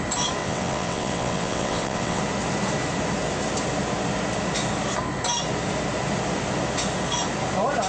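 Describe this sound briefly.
Steady rushing noise of a laundry pressing machine's vacuum drawing air through the perforated bottom buck plate, with a few light clicks.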